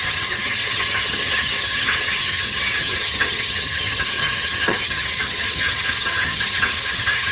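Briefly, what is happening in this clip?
Pork loins sizzling steadily in hot oil in an electric pressure cooker's inner pot on sauté, browning. A few light clicks of metal tongs turning the meat.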